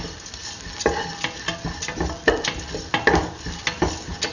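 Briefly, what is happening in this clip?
Sliced onions and fennel seeds sizzling in hot oil in a stainless steel pan while a spatula stirs them, clicking and scraping against the metal.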